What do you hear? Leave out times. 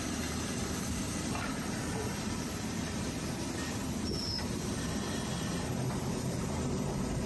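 Tannoban hydraulic bearing-ring lathe running through its automatic cycle: a steady mechanical noise.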